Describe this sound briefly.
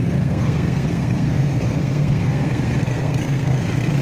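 Small motorcycle engines running steadily in slow, jammed traffic.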